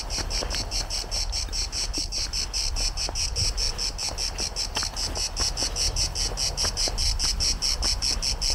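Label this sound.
cicada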